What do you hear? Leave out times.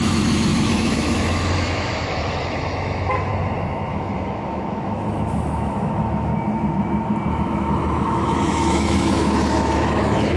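City street traffic.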